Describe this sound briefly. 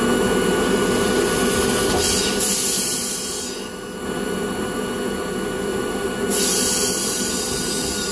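Hakone Tozan Railway electric train running, heard inside the car, its wheels squealing with a steady high tone over the running noise, as on the line's tight curves.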